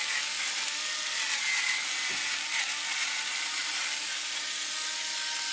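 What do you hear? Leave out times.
Electric pepper mill grinding black pepper with a steady mechanical grinding and a faint motor whine, over the continuous sizzle of sliced potatoes frying in butter on a hot electric griddle.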